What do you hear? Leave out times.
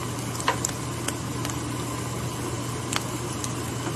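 Scrambled eggs frying in a nonstick pan: a steady sizzle with scattered sharp crackles and pops, over a low steady hum.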